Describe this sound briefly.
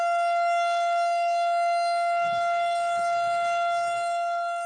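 A loud, steady siren-like tone held at one pitch with a stack of overtones.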